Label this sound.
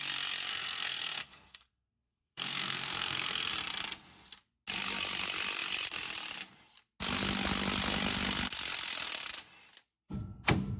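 power tool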